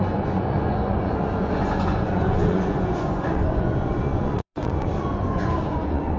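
Interior running noise of a BredaMenarinibus Avancity+ natural-gas city bus under way: steady engine and road noise with a faint whine that slowly falls and rises in pitch. The sound cuts out for an instant about halfway through.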